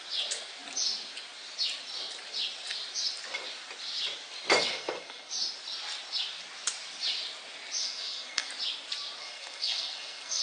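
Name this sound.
bird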